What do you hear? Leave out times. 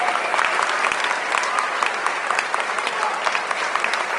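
Large audience applauding.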